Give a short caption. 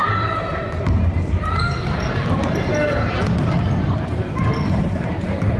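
A basketball being dribbled on a hardwood gym floor, its bounces thudding under indistinct voices and shouts from players and spectators that echo around the gymnasium.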